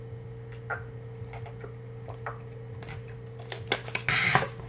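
Drinking from a plastic water bottle: a few small wet clicks of sipping and swallowing over a steady low hum, then a short, louder rustling burst a little before the end.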